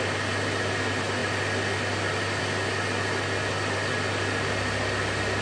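Electrolux PerfectCare 600 front-loading washing machine running mid-program, a steady, even hum with no breaks.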